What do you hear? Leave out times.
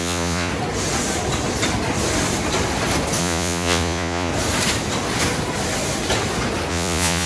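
Ice cream cone filling machine running: a steady mechanical din with many short, sharp clacks scattered through it.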